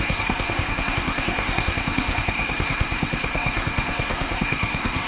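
Motorcycle engine idling steadily, a low even chug of about eleven pulses a second, with a steady high whine alongside it.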